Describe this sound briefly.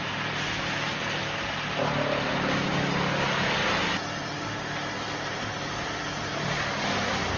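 Morbark 4036 whole-tree chipper running under load.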